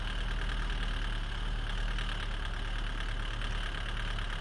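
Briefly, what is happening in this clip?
Renault Mégane 1.5 dCi four-cylinder diesel engine running steadily, heard from beneath the car by the turning driveshaft.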